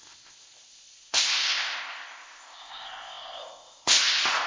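Two unsuppressed rifle shots from a Geissele Super Duty 5.56 AR-15 with a muzzle brake, fired from kneeling about two and a half seconds apart, each a sharp crack that echoes off through the woods. Between the shots comes a short call that falls in pitch.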